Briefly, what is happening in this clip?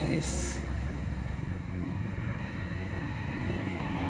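Road traffic.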